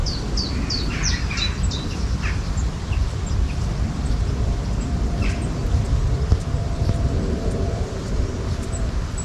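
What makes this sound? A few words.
bird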